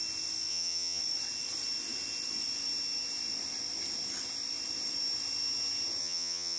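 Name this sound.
motor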